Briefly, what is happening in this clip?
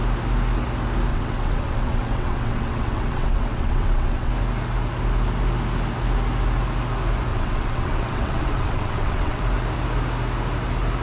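Steady low rumble and hum of background noise.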